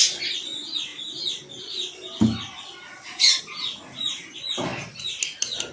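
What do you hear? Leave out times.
Small birds chirping steadily in the background, with quick repeated high chirps. A few soft knocks come through.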